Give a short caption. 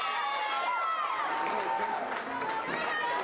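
Squash rally: a string of sharp smacks as the ball strikes rackets and the walls, echoing in an indoor court.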